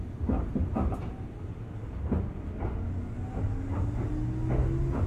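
Kintetsu 1810 series electric train car Mo 1826 pulling away: a traction motor whine starts about two seconds in and rises steadily in pitch as the train gathers speed. Underneath are a low running rumble and scattered clicks and clunks from the wheels and running gear.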